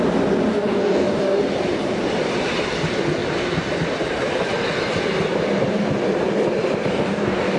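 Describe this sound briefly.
Soviet-built DR V200 (M62 'Taigatrommel') diesel locomotive hauling passenger coaches.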